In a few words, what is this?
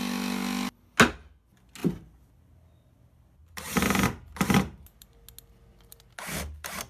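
power tool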